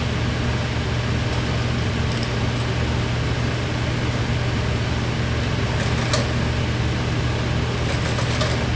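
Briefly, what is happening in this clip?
Industrial sewing machine running with a steady motor hum, with short clicks now and then as the fabric is fed and stitched.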